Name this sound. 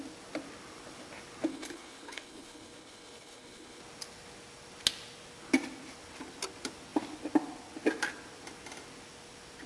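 handling clicks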